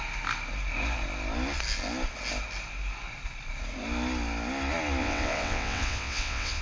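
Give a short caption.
KTM 300 two-stroke dirt bike engine revving in repeated bursts of throttle, its pitch wavering up and down, over a steady low rumble.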